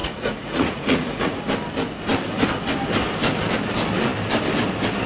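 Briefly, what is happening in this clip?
Express steam locomotive pulling a train out.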